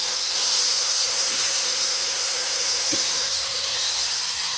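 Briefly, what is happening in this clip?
Hitachi 100 V, 720 W angle grinder switched on and running free with a steady high whine, which a seller judges to run fine.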